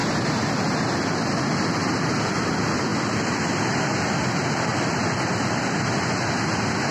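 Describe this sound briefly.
The Yamuna river in flood after torrential rain, a churning torrent rushing past with a loud, steady noise of water that does not let up.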